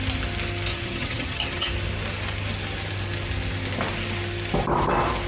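Chopped onion and garlic sizzling in oil in a hot wok, a steady frying hiss. A couple of sharp knocks stand out about four and a half seconds in.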